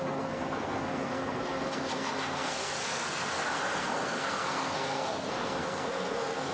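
Large industrial lathe running and cutting a big rotating cylinder: a steady machine hum under continuous cutting noise, which gets brighter for a couple of seconds about two and a half seconds in.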